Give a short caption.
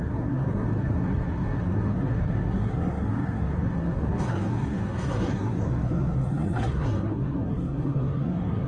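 City bus engine and drivetrain running steadily, heard from inside the passenger cabin while the bus drives along.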